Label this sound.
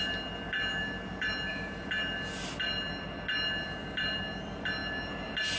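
crossing bell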